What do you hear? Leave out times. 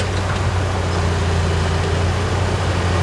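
Heavy diesel earthmoving engine running steadily with a low, even drone, with a few faint clicks over it.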